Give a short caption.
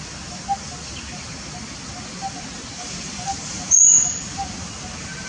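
Outdoor ambience with bird calls.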